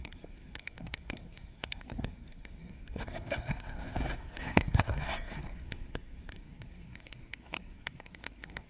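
Mountain bikes riding on a wet concrete road, picked up on a moving action camera: wind rumbling on the microphone, tyre noise, and frequent small clicks and rattles. A louder rushing swell builds from about three to five and a half seconds in, with a thump in the middle of it, the loudest moment.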